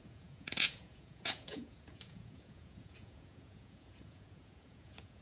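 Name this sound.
sticky tape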